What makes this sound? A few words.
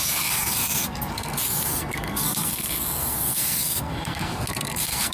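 spray can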